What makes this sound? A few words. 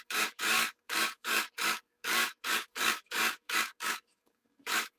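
sewing machine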